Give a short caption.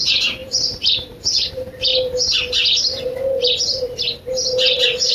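Small songbirds chirping and twittering in quick, dense runs, over a pigeon cooing low and continuously.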